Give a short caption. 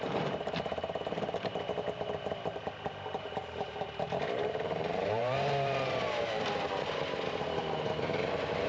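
Vehicle engine running with a rapid pulsing note.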